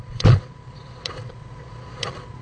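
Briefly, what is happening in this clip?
Female great tit's defensive threat display inside a nest box.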